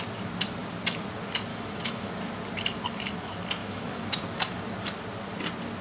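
Close-up eating sounds of a person chewing a mouthful of rice and chicken curry: wet mouth clicks and smacks, irregular, about two a second, the sharpest about a second in, over a steady low hum.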